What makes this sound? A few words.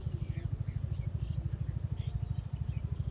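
engine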